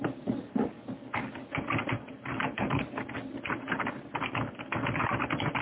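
Computer keyboard typing: scattered key clicks at first, then quick runs of keystrokes from about a second in.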